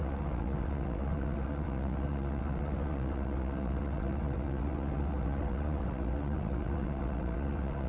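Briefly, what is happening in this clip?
Bus in motion heard from inside the cabin: a steady low engine drone and road rumble.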